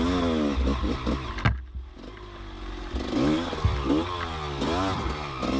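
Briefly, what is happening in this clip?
2003 Gas Gas EC 250 two-stroke dirt bike engine revving up and down repeatedly as it is ridden over rough, muddy ground, with short knocks from the bumps.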